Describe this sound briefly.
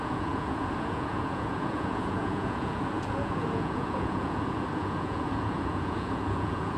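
Santiago Metro NS16 rubber-tyred metro train running through a tunnel, heard from inside the driver's cab: a steady running rumble with a few held tones from the train's drive.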